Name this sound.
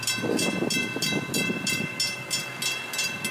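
crossing bell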